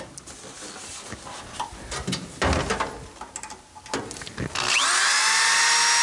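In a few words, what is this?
drill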